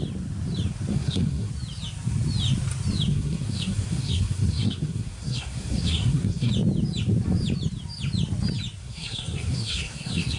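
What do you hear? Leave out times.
Chicks peeping.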